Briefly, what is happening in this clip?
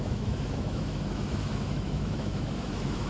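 4WD engine pulling steadily at low speed while wading through a river crossing, with water washing and splashing along the vehicle's sides.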